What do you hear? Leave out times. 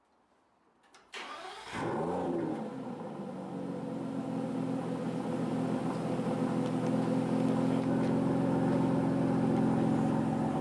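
A car engine is started after a single click.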